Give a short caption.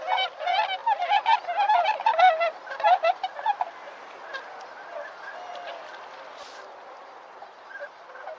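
A flock of whooper swans calling, many honking calls overlapping.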